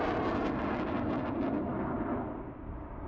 Sound effects > Vehicles
Jet Flyby 01
aircraft, airplane, flyby, flying, jet, plane